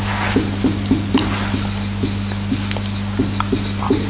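Marker pen writing on a whiteboard: a string of faint short strokes and taps as a word is written, over a steady low hum.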